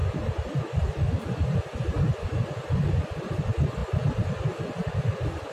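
Cabin noise of a Ravon Nexia R3 running at about 145–150 km/h: engine, tyre and wind noise, with a steady hiss above an uneven low rumble.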